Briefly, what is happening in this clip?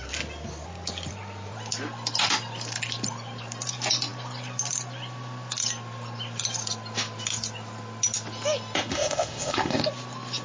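Wire whisk beating eggs in a glass bowl.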